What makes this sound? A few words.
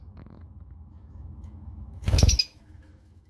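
lovebird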